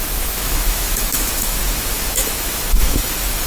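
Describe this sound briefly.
Computer keyboard keystrokes.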